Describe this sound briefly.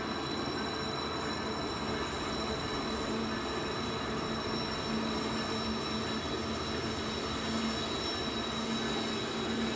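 A train rolling past steadily, with a high, steady wheel squeal over the rumble of the cars.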